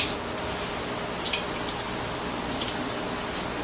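Small hard clicks of metal RC-truck steering knuckle and C-knuckle parts being handled and fitted together: one sharp click just after the start, then a few faint ones.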